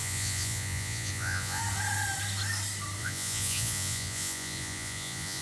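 A rooster crows once, faintly, about one and a half seconds in, over a steady high whine and low hum. A short chirp and a brief flutter of wings follow from the caged bulbul chicks.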